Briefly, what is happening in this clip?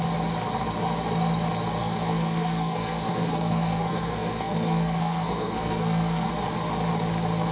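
Sump pump running with a steady hum as it pumps out the test water poured into the pit.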